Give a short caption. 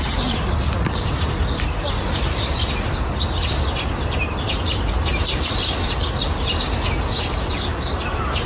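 Small birds chirping on and off.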